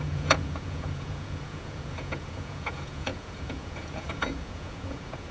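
Scattered light metallic clicks and taps from a wrench and the battery hold-down bracket as it is fitted and bolted over the car battery. A low hum underneath fades out about one and a half seconds in.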